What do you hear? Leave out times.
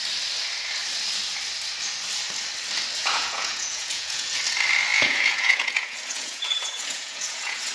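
Battery-powered toy train engines running on plastic track: a steady motor whir with the rattle of wheels and cars.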